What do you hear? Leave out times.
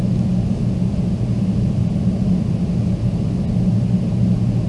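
Steady low rumble of background room noise, even throughout, with no clear events.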